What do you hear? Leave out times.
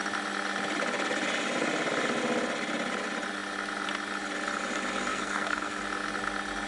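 Metal lathe running with a steady mechanical hum from its motor and gearing.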